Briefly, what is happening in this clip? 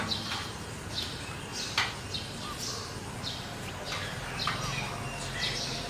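Birds chirping, with sharp irregular taps and clicks as a hand tool works on PVC pipe fittings.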